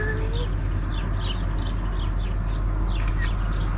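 A small bird chirping over and over, short downward-sweeping chirps about three a second, over a steady low hum.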